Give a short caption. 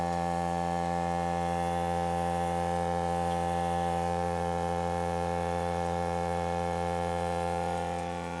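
Vaquform DT2 vacuum former's vacuum pump running with a steady hum, holding the heated plastic sheet drawn down over the mould.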